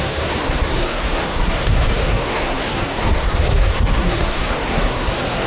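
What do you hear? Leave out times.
Steady hiss of background noise.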